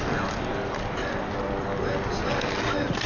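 BMX bike being ridden through a trick on a concrete rooftop under faint background chatter, with one sharp clack of the bike striking the concrete about two and a half seconds in.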